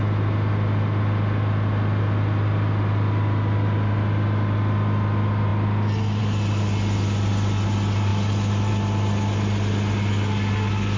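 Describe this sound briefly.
GM 4-71 "Screaming Jimmy" two-stroke supercharged diesel running steadily with a low drone as it drives a big circular sawmill blade through cedar.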